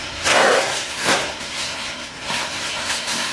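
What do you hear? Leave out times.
Sheet of aluminium foil being pulled off, torn and crumpled by hand.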